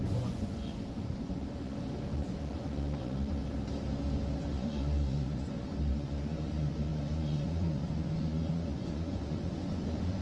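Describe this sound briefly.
Inside a YuMZ-T2 trolleybus.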